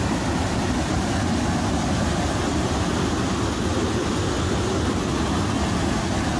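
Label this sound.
river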